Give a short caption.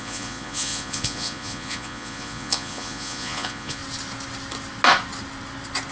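Glossy refractor baseball cards being handled and set down on a tabletop. There are a few sharp taps and clicks with softer card rustling between them.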